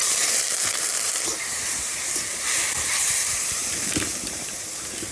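Water just poured into hot oil and spice masala in a kadai sizzling and hissing hard, the hiss slowly dying down as the water boils off. A metal spatula knocks against the pan a couple of times as it stirs.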